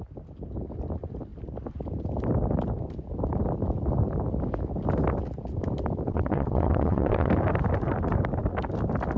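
Wind buffeting the microphone: a dense, crackling rumble that grows louder from about two seconds in.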